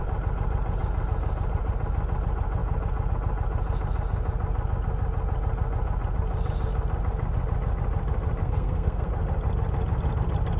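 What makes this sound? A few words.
motorcycle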